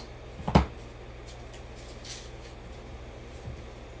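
Hands handling a trading-card box: a small click at the start and a louder knock just under a second in, then faint scraping ticks over a low steady hum.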